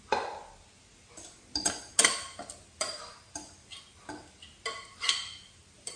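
Wire whisk tapping and scraping against a glass mixing bowl as chocolate cake batter is scraped out of it: a run of about a dozen light, irregular clinks and ticks, the loudest about two seconds in.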